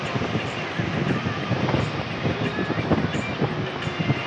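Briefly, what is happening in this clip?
Wind buffeting the microphone over the rumble of a vehicle driving along a road.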